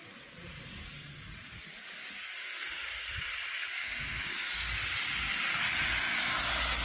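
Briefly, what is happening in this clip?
A vehicle passing on a snowy, slushy street.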